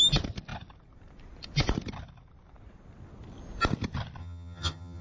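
A short, loud blast on a gundog whistle, rising slightly and then held, the stop signal to a spaniel after a rabbit is flushed. Then come a few sharp clicks, spaced a second or two apart.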